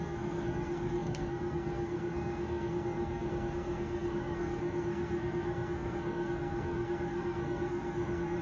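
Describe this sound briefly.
Loud, steady ship machinery hum with a strong low tone throughout.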